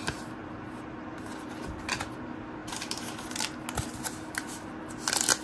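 Basketball trading cards being handled and flipped off a stack: scattered soft flicks and rustles, a few more close together near the end, over a faint steady hum.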